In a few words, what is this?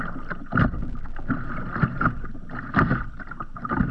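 water lapping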